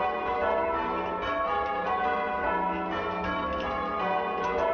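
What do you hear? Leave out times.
Ring of six church bells with a 16 cwt tenor in E, rung full circle from ropes in steady, continuous rows. Heard from the ringing chamber below the bells; the tenor is heinously oddstruck.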